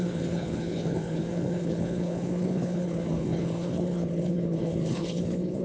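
Modified 29.5 cc two-stroke engine of a 1/5-scale petrol RC monster truck, running at a steady idle through its tuned pipe exhaust.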